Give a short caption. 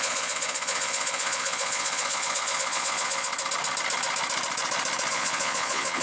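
Quarter-scale steam traction engine running, its exhaust giving a rapid, steady beat over a constant hiss of steam.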